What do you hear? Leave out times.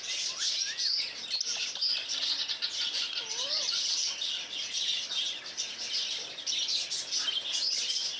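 Dense, unbroken chirping and chattering of many small birds, with a few separate short whistles that sweep up and back down in pitch.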